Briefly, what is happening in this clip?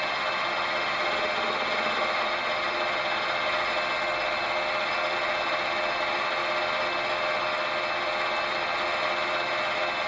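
Small metal lathe running steadily with a whine of several constant tones while a carbide-insert tool turns down a steel crankshaft part.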